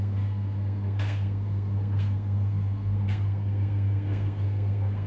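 Footsteps on a tiled floor, about one a second, over a steady low hum.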